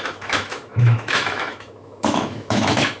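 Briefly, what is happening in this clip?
Plastic Lego bricks clicking and clattering in irregular bursts as pieces of a brick-built model's fuselage are handled and pressed back into place.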